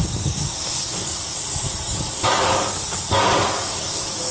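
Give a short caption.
Wood-burning 4-4-0 steam locomotive 'Edison' No. 1 moving slowly, with steam hissing steadily from its front end.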